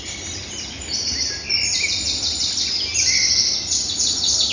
Thuin, Belgique - Birds in the forest
Belgian woods are not forests. It's an accumulation of trees. Inside run deep paths. You will find here shouting cyclists and noisy walkers. Above, it's an uninterrupted flight of take-off and landings. Downstairs is a tourist site: the Aulne abbey. An old vehicles parade makes a devil noise on the cobblestones. On the right is the village of Landelies. Sunday morning is a fine day today. A motorcycle concentration occupies the roads. At the top is Montigny-Le-Tilleul. Strident ambulances tear apart the soundscape. Belgium is that. It's nothing more than a gigantic pile of noise pollution, whatever the time whatever the day.
A moment, you have to mourn. The forest in Belgium no longer exists. These recordings made in the woods concentrate three hours of intense fighting, trying to convince oneself that something is still possible. Something is still possible ?
Common Chaffinch, lot of juvenile Great Tit, Blackbird.
Thuin, Belgium, 3 June 2018, ~08:00